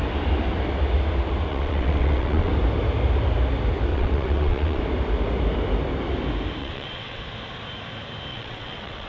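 Twin-engine airliner's jet engines at takeoff thrust: a loud, deep, steady roar as it climbs away. About seven seconds in, it cuts to the quieter steady hiss of a Boeing 777's GE90 engines at low power as the jet rolls slowly, with a faint high whine.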